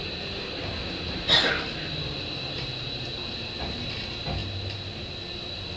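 Hankyu 7000 series electric train, heard from the cab at low speed or at a standstill: a steady low electrical hum with a thin high whine, a sharp clatter about a second in, and two lighter knocks near the middle.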